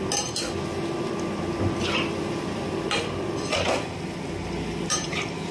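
Steel slotted skimmer clinking and scraping against a steel kadhai while pakoras are turned in hot oil: about eight sharp clinks, several in quick pairs, over the steady sizzle of the frying oil.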